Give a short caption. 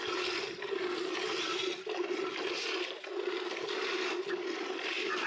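Jets of milk squirting into a steel bucket as a water buffalo is milked by hand, in a steady rhythm of alternating squeezes.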